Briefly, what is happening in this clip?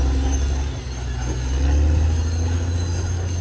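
Caterpillar D6R XL crawler bulldozer working: its diesel engine runs under changing load, the engine note rising and falling several times, over the clatter and squeal of its steel tracks.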